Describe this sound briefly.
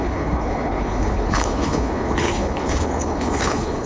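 Footsteps crunching over dry leaves and debris.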